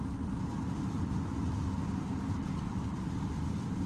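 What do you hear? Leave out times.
Steady low road and engine drone inside the cabin of a car driving at freeway speed.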